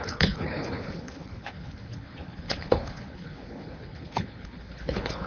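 Dry soap being cut with a small blade, brittle pieces cracking and snapping off in several sharp, crunchy cracks with soft scraping and crumbling between them.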